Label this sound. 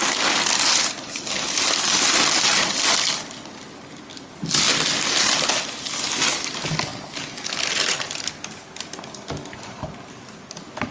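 plastic bag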